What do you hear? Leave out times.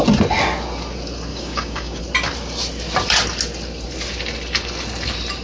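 Metal cookware clattering on the stove.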